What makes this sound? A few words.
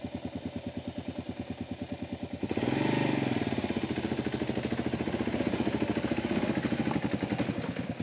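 motorcycle engine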